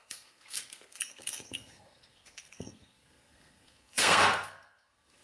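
Spent .44 Magnum brass cases clinking and knocking as they are pushed from a revolver's open cylinder and land on the bench, a handful of light clicks over a few seconds. About four seconds in there is a single loud bang with a short ringing tail.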